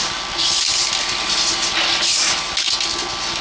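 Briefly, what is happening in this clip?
Sewer inspection camera's push cable being fed into the line.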